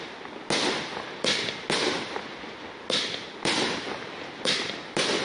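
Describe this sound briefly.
El Gato Kamuro 45-shot F3 firework battery firing in quick succession.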